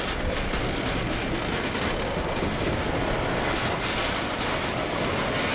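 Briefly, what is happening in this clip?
Covered hopper cars of a freight train rolling past close by: a steady rumble and clatter of steel wheels on the rails.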